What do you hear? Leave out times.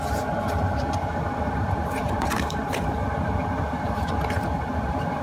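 Printed album pages being handled and turned by hand: faint paper rustling.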